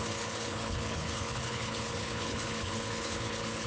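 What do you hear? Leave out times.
Snow foam hissing steadily from a hose-fed foam lance as it is sprayed over a car's body, over the constant hum of the wash-bay pump machinery.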